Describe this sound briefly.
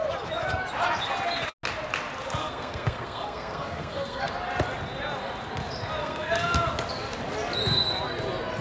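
Indoor volleyball rally in a large hall: players and spectators shouting and calling out indistinctly.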